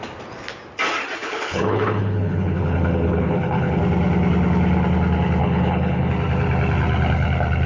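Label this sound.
truck engine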